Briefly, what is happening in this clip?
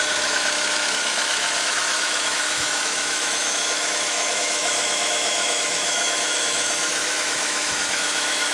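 Chevrolet Aveo's 1.2-litre petrol engine idling steadily, heard up close in the open engine bay.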